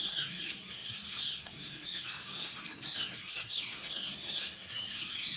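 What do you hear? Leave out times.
A large flock of seabirds calling over the water: many overlapping shrill, squealing calls, keeping up a continuous chorus.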